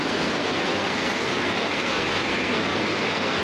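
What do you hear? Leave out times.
Steady street ambience.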